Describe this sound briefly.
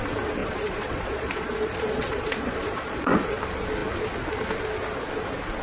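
Semolina and vegetable patties shallow-frying in oil in a pan: a steady sizzle with fine crackles and pops. A few sharp knocks come through it.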